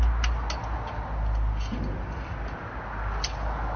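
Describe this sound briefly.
Wind buffeting the microphone with a low rumble, with several sharp clicks from a metal telescoping umbrella pole being handled.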